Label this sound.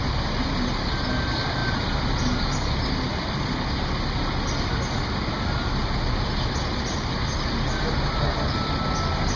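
traffic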